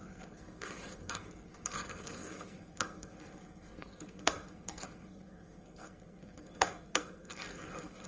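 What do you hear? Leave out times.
A metal spoon stirring radish and cream in a steel kadhai, scraping the pan.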